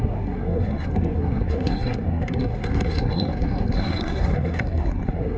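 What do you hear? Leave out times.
Excavator's diesel engine running steadily under digging load, heard from inside the cab.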